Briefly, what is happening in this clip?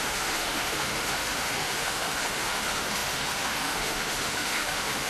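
Steady rainfall: an even, unbroken hiss of rain, with no thunder or separate drops standing out.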